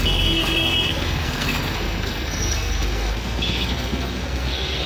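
Busy road traffic rumbling steadily, with short high-pitched horn toots sounding several times.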